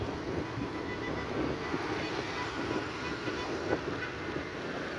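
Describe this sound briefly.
Wind buffeting the microphone and road noise from riding a motorbike along a street with light traffic of passing motorbikes and cars.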